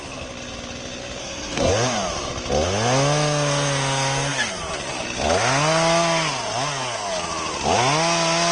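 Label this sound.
chainsaw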